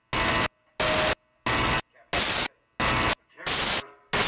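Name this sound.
static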